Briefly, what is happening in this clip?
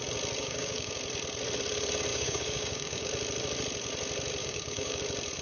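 Longarm quilting machine running steadily, its motor humming and its needle stitching through the quilt layers, the level rising and falling a little as the machine is guided.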